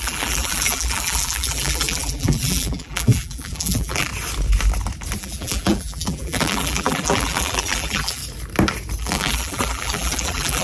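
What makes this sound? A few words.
chalk chewing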